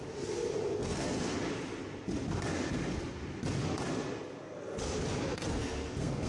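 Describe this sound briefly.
Boxing gloves punching focus mitts: a series of sharp smacks, unevenly spaced, coming in short runs.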